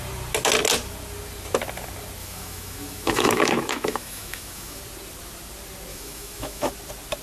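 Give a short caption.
Plastic Spirograph gear wheel driven around the inside of its toothed ring by a pen, the teeth clicking in a rapid rattle together with the pen tip scratching on paper.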